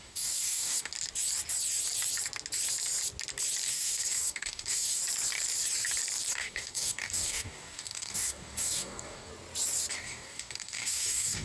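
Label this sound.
spray can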